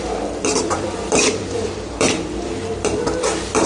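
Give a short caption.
Metal ladle scraping and stirring sautéed mint leaves in an aluminium kadai, with about six scrapes against the pan at uneven intervals.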